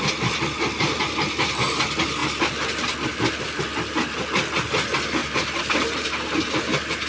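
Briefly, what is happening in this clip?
Mobile jaw stone crusher running, driven by its onboard engine: a steady engine note under continuous rattling and crunching as stones are fed into the jaws.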